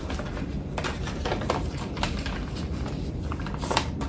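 Soft scattered taps and rustles of hands working clear plastic cups of potting soil and handling a paper seed packet while sowing seeds, with a sharper click about four seconds in.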